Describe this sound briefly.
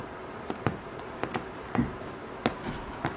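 Scattered sharp taps and knocks at irregular intervals over a faint steady hum.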